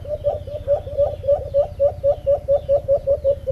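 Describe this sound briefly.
Caged alimokon decoy doves calling.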